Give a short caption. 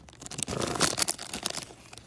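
Foil wrapper of an O-Pee-Chee Platinum hockey card pack being torn open and crinkled as the cards are pulled out.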